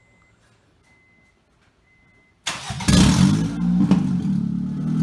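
A faint chime repeating about once a second, then about three seconds in the 2005 Honda Civic EX's 1.7-litre four-cylinder cranks briefly and catches, flaring loudly before settling into a steady idle. It is running on open headers, with no downpipe, catalytic converter or muffler attached, so the exhaust comes straight out of the header collector.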